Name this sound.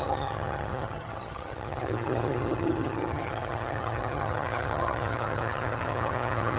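diesel engine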